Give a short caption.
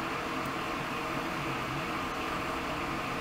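Steady background hiss with a faint low hum, unchanged throughout: the recording's room tone while no one speaks.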